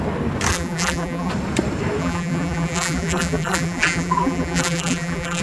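Camera shutters clicking, about ten irregular shots in quick succession from more than one camera, over a low steady room hum.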